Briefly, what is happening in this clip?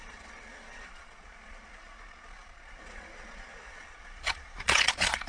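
Two-stroke Suzuki RM125 dirt bike engine riding a forest trail, its pitch rising and falling as the throttle is opened and shut, with low wind rumble on the helmet microphone.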